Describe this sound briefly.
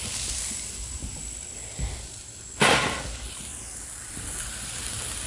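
Shaved steak and Italian sausages sizzling steadily on a Char-Griller Flat Iron flat-top griddle.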